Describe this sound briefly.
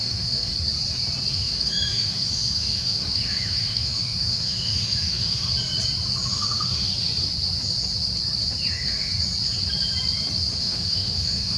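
Outdoor ambience dominated by a steady, high-pitched drone of insects, with scattered short chirps over a low steady hum.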